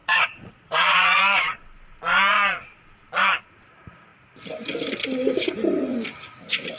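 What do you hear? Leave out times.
A run of separate animal calls.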